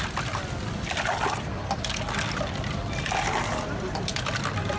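Stainless steel mug and strainer bowl clinking, with liquid pouring and sloshing as lemon juice is strained for lemon water, over a bed of voices.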